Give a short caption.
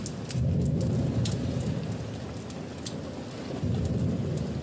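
Thunderstorm: rain falling.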